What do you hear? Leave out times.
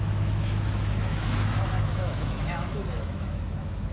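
A motor vehicle drives up and passes close by.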